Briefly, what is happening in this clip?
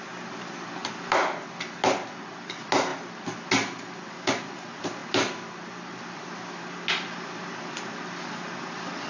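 Kitchen knife chopping through a red sea bream's bony frame onto a plastic cutting board.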